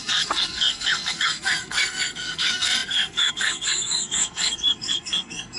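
Kitten mewing over and over in short, high-pitched cries, about three or four a second, which turn into a wavering trill in the second half.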